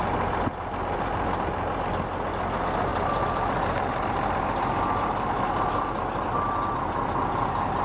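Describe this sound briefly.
Diesel engine of a 1999 International 9200 dump truck, a Detroit Series 60, running steadily.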